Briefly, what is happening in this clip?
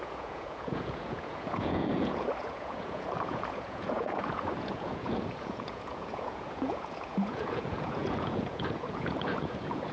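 Shallow river water sloshing and splashing close by as someone wades through it.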